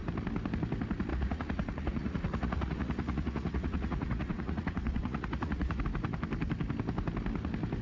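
A loud, fast rhythmic chopping pulse, about ten beats a second, over a steady low drone.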